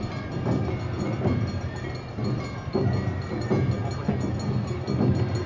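Awa Odori hayashi band playing: taiko drums beating a steady two-beat marching rhythm, a heavy stroke about every three-quarters of a second, with steady higher ringing tones over the drums.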